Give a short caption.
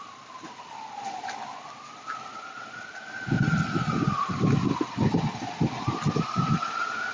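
Emergency vehicle siren sounding a slow wail.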